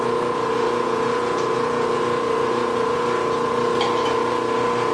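Bluedog BWS-60 electric wire stripping machine running, its 1.5 hp motor and gearbox giving a steady hum with a whine above it. There is a light click about four seconds in.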